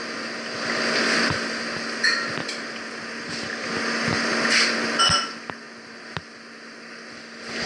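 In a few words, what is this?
machine hum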